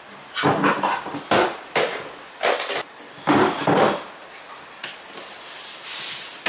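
Soft knocks and thumps of a fleece tote bag being handled and set down on a wooden desk, the loudest two about three and a half seconds in. Near the end comes a light rustle as a cloth eco bag is handled.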